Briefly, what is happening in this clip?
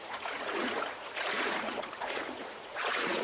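Footsteps over river gravel and pebbles: an uneven run of scrunching steps, with the river's rush faintly behind.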